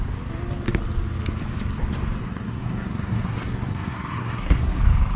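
Wind buffeting the camera's microphone in a low, uneven rumble, gusting stronger about four and a half seconds in, with a few faint clicks.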